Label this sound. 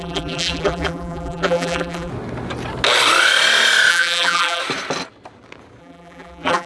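miter saw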